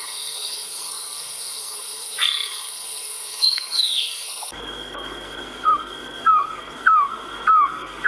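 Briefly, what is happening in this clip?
Philippine trogon calling: scattered short calls and a few falling notes over a steady high insect drone.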